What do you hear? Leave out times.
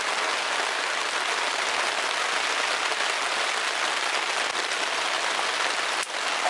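Heavy rain falling steadily, with a few short crackles from the wood fire.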